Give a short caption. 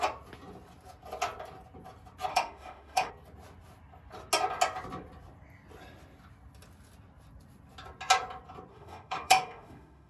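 Irregular metal clinks and clanks of a wrench and bolts against the steel of a tractor's rear frame and fender while a Brinly spring assist is bolted on, in short bursts with pauses between.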